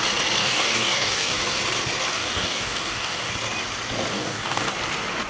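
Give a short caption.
Model trains running on a layout.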